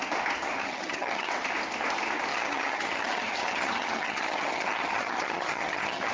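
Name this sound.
applause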